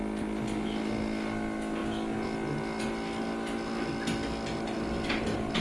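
Steady electrical hum with several faint, irregular clicks.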